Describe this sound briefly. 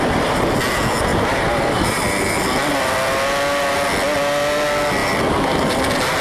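Two-stroke Yamaha RX King motorcycles running at riding speed, their engine notes rising and falling in pitch as they rev through the bends, over a steady rush of noise.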